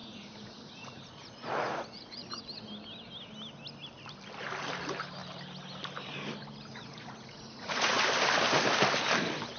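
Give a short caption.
Water splashing and sloshing in bursts as a brown bear swims and wades.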